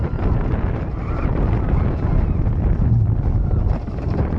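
Onboard a suspended roller coaster train running through its course: heavy wind buffeting the microphone over the train's low rumble along the track.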